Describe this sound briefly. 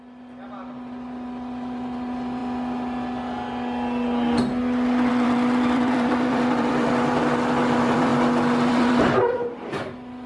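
Coco peat block-pressing machine running.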